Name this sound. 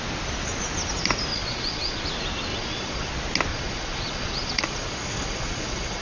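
computer mouse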